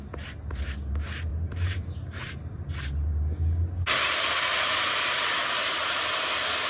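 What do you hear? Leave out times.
Light clicks and handling of a wooden post.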